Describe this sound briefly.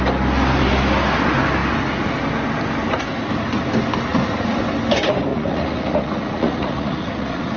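Cat 323D crawler excavator at work: its diesel engine running steadily under changing load, with a faint whine coming and going and occasional sharp knocks from the digging.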